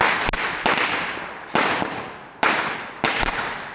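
Diwali fireworks going off in a string of loud bangs, about eight in four seconds at uneven spacing, each trailing off before the next.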